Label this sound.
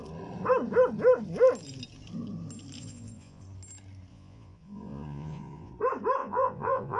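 dog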